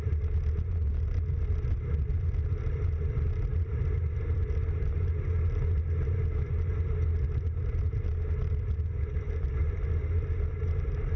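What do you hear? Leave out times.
Steady, loud rumble of wind buffeting and road vibration picked up by a handlebar-mounted camera on a road bike rolling along a paved path.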